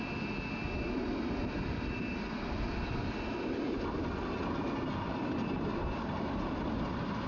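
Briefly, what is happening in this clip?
John Deere 6R 215 tractor's six-cylinder diesel running steadily while pulling a no-till seed drill.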